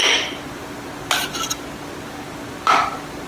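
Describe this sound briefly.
Plastic measuring spoon clinking against a ceramic bowl as cornstarch is spooned in.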